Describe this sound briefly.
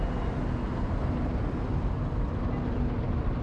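City street traffic: a continuous wash of vehicle engines and tyres.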